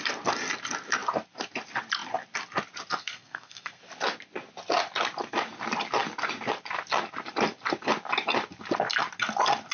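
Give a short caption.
Close-miked chewing of food, with biting and crunching and a steady run of small wet mouth clicks.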